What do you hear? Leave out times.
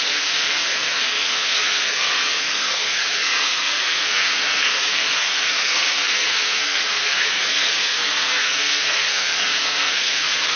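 Shower running: a steady, even hiss of water spray.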